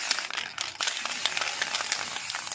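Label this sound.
spray can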